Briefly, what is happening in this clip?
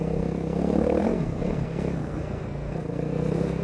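Dirt bike engine running under load, its revs rising and falling again and again as the rider throttles and shifts. Rattles and knocks from the bike come through as it goes over bumps.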